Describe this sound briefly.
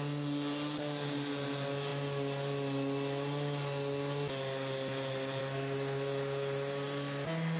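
Electric sanders working a plywood table top: a motor running steadily with a whine over a sanding hiss.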